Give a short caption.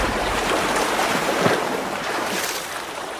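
Agitated liquid churning in an anodizing tank.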